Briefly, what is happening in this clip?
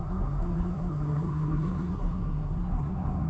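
Car engine and road noise heard from inside the cabin while driving at speed.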